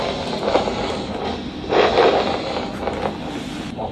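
Handheld vascular Doppler's speaker giving a steady hiss with a few brief swells and scraping as the probe is moved slowly through gel over the posterior tibial artery, searching for the pulse. No steady pulse signal comes through.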